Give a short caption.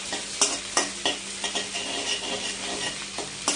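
Ginger-garlic paste sizzling in hot oil and butter in a metal kadhai.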